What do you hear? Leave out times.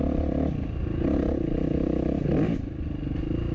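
Enduro dirt bike engine revving hard while being ridden, its pitch rising and falling repeatedly as the throttle is worked and gears change. Clattering knocks from the bike over rough ground come through at times.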